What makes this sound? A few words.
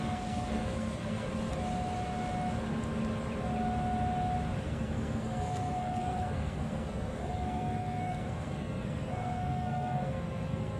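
crossing alarm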